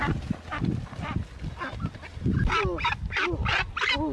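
White domestic duck quacking repeatedly in alarm as it is caught and held by the legs. The calls are fainter at first, then from about halfway they come loud, about three a second.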